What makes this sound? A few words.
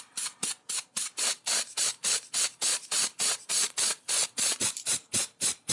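spray can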